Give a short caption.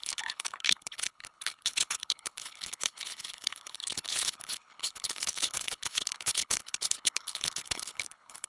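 Continuous clattering and clinking of small metal parts and hardware being handled and set down on a wooden workbench.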